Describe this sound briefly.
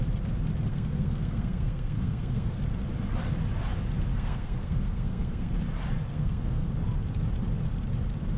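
Steady low rumble of a car's tyres and engine on a rain-soaked highway, heard from inside the cabin.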